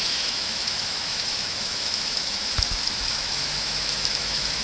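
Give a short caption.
Heavy rain falling steadily on a wet street and pavement, an even hiss.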